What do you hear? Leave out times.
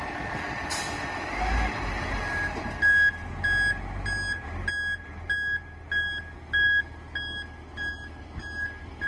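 Side-loading garbage truck working: its engine runs under load with sharp clanks and a sliding whine from the bin-lifting arm.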